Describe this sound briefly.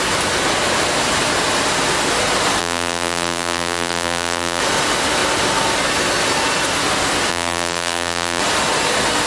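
WEEKE Optimat BHX 560 through-feed CNC drilling machine running: a steady, even rushing noise.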